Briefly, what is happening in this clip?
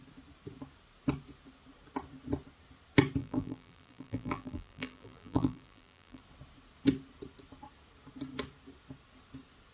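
Lock pick working the tapered pin tumblers of a brass cylinder lock: sparse, irregular small clicks as pins are pushed one at a time, a few of them louder than the rest.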